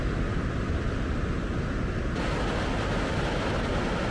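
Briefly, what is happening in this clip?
Steady outdoor rushing noise of wind and distant surf breaking on the rocks below, its tone shifting abruptly several times.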